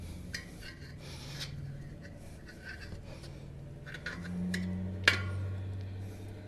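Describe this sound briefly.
Metal tire irons clinking and scraping against a spoked dirt bike rim as the tire bead is levered over it, with a few sharp metallic clicks among the rubbing.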